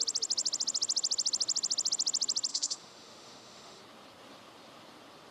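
A belalang emas (golden grasshopper) calling in a loud, rapidly pulsing high trill that stops abruptly about halfway through, leaving the steady trickle of running water.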